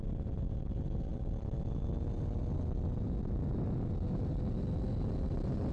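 Motorcycle engine running steadily while riding through bends, its faint note drifting slightly, under a heavy low rumble of wind and road noise on the microphone.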